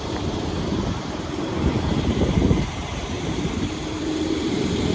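Street traffic: a low rumble of vehicle engines. Near the end a steady engine hum comes in and grows louder.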